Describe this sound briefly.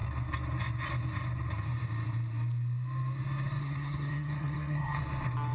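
Engine of a 2015 Can-Am Maverick XDS Turbo side-by-side, a turbocharged Rotax V-twin, running steadily at low speed while the UTV is driven over rocks and gravel.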